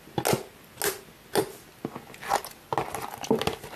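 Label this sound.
slime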